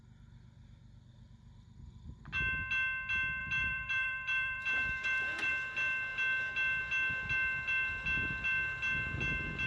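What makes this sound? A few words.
train horn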